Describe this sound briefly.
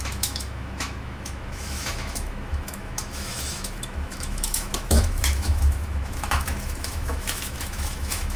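A cardboard trading-card hobby box being handled and opened by hand: crinkling, scraping and tapping.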